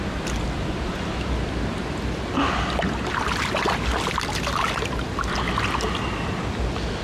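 Small mountain stream flowing steadily, with a flurry of short irregular splashes from about two and a half to six seconds in.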